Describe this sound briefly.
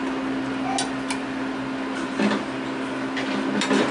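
Metal spoon stirring soup in a ceramic bowl, clinking against the bowl several times, over a steady low hum.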